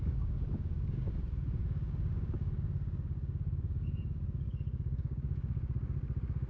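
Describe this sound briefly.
Motorcycle engine running at a steady road speed while riding, its exhaust beat pulsing fast and even.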